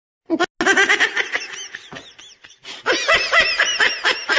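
Half a second of silence, then laughter in rapid short bursts, in two runs with a lull around the middle.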